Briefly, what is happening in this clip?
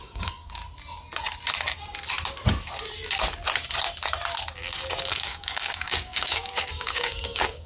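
Foil wrapper of a Pokémon booster pack being torn open and crinkled by hand.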